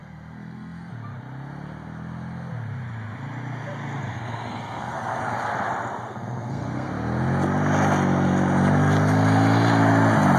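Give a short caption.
ATV engine revving up and down over and over as the quad is ridden through snow.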